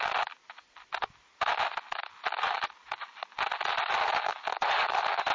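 Small transistor AM radio's speaker giving bursts of static hiss and crackle as the tuning dial is turned between stations. The noise cuts in and out abruptly, with sharp clicks in the gaps.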